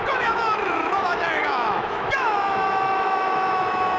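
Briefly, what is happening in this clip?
A Spanish-language football radio commentator's drawn-out goal cry, "goool".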